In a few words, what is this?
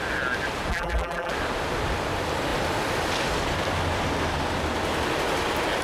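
traffic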